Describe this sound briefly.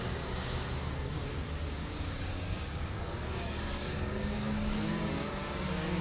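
Several Rotax Mini Max two-stroke kart engines running on the circuit, their overlapping pitches rising and falling as the karts accelerate and lift off for the corners.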